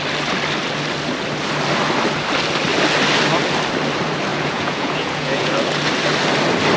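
Small waves washing and breaking against the rocks of a jetty, swelling about two and a half seconds in, with wind buffeting the microphone.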